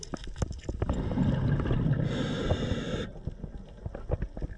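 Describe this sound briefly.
Scuba diver breathing through a regulator underwater.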